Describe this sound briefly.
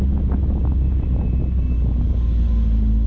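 BMW E30 rally car's engine running at low revs while the car rolls slowly.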